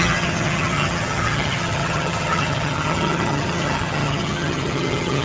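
Off-road jeep's engine running at low, steady revs while the jeep crawls up a rutted dirt track, its pitch drifting slightly up and down.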